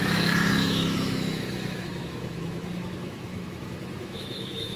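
A motor scooter rides close past and pulls away, its engine loudest in the first second and then fading into the street traffic. A brief high-pitched tone sounds near the end.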